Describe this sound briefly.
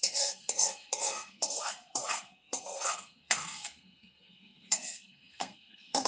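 Hand-cranked rotary egg beater whipping cream in a steel pot.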